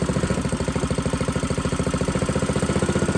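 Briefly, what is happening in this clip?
Coleman minibike's small single-cylinder four-stroke engine running near idle.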